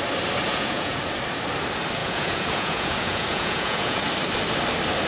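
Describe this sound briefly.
Sea waves and wind.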